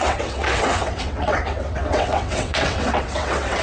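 Cardboard packaging being handled: a box opened and its contents slid out, with irregular rustles, scrapes and a few sharp taps, one louder than the rest about three-quarters of the way through.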